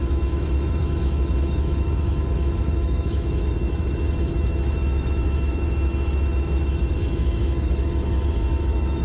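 Steady drone of an aircraft heard from inside the cabin: a deep, even rumble with several steady hum tones over it.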